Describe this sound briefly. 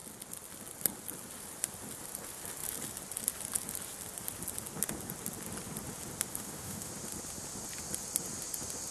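Small tinder fire of birch bark and fine dry twigs burning and crackling, with scattered sharp pops over a steady hiss.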